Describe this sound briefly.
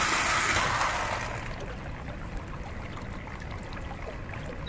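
Small electric model-train locomotive, an HO-scale Bachmann 0-6-0 steam engine with no sound decoder, running fast around a plastic track: a steady, loud rushing rattle of its motor, gears and wheels on the rails.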